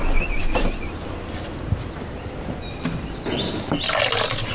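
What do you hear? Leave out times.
A hand kneading and squeezing freshly grated coconut with water in a clay bowl, wringing out the coconut milk for making coconut oil. It gives irregular wet squelches and crunches.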